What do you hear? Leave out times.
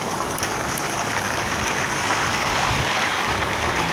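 Steady outdoor background hiss, with a few faint clicks as a plastic post level is strapped onto the wooden post.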